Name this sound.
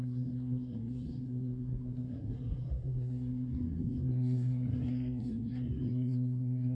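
drone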